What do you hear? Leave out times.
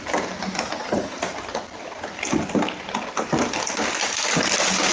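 Rain during a thunderstorm: a steady rush of noise with many irregular taps of drops.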